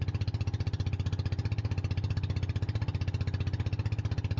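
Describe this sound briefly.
Small outrigger boat's engine running under way with a fast, even putter.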